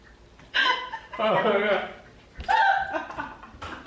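Three short bursts of human vocal sound, laughter mixed with gasping, hiccup-like sputters, as a spoonful of dry cinnamon is taken for the cinnamon challenge.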